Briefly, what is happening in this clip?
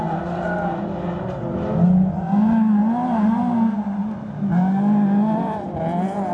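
Several small-capacity (up to 1.6-litre) autocross race cars racing on a dirt circuit. Their engines rev up and fall away through the gears without a break, with more than one engine heard at once.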